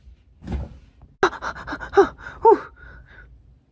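A person's short gasps and grunts, several in quick succession, played as straining effort, with a sharp click just before them about one and a half seconds in.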